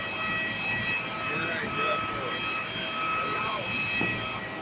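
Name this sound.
jet aircraft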